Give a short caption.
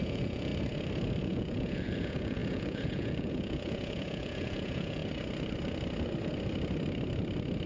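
Onboard sound of a Sodi SR4 rental kart's single-cylinder four-stroke engine running hard at racing speed. Its note changes several times as the kart goes through corners.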